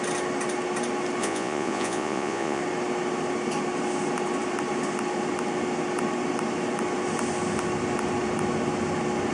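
DC immersion water heater elements heating water in glasses toward a boil: a steady hiss with faint, irregular ticking, several a second, of steam bubbles forming and collapsing on the hot elements, over a steady low hum.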